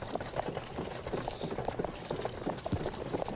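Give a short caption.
Horses' hooves clopping and a horse-drawn covered wagon rattling along a dirt road: a dense, steady run of clops and knocks with a steady high hiss above.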